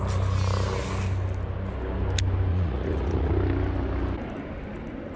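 Wind buffeting the microphone: a loud low rumble that eases off about four seconds in, with a single sharp click near the middle.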